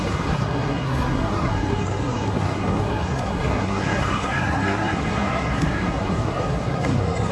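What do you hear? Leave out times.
Steady city traffic noise with a low hum underneath.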